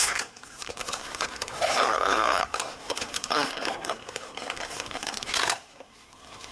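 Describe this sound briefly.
Cardboard box being opened and a clear plastic packaging tray slid out of it by hand.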